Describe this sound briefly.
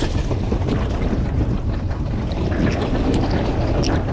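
Strong wind buffeting the microphone on an open fishing boat at sea, a steady low rumbling roar with scattered light clicks and knocks.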